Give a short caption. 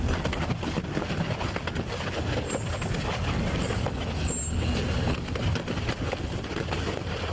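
Double-shaft shredder's toothed cutters crushing and tearing scrap, a dense crunching and cracking over a low machine rumble.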